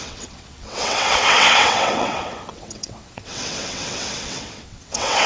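A woman breathing audibly into a close microphone, in slow rounds of breath: a louder one about a second in, a softer one midway, and another starting near the end.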